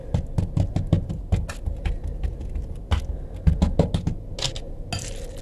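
Fingertips tapping and patting thin oiled dough flat against a hard work surface in quick, irregular taps, with a short scrape about five seconds in.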